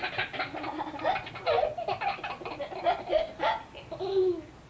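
A young child laughing, a long run of quick laughs that dies away near the end.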